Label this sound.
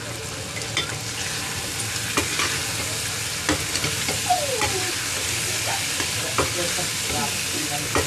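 frying food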